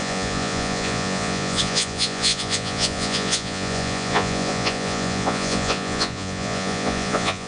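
Chopped tomatoes, peppers and onion sizzling in oil in a nonstick frying pan while a wooden spatula stirs them. A quick run of sharp taps and scrapes of the spatula against the pan comes about one and a half seconds in, with a few more scattered taps later.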